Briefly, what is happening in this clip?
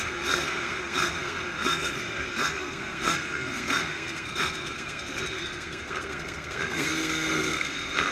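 Several small 250-class race engines idling and revving on the grid, their pitches rising and falling over one another.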